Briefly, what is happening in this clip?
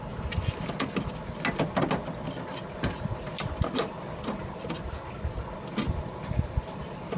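Perforated sheet-metal cover panel of a computer chassis being handled and fitted back into place by hand: scattered metallic clicks and knocks, a few of them sharp and loud.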